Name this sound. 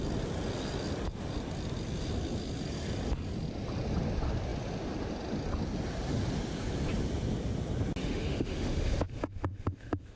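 wind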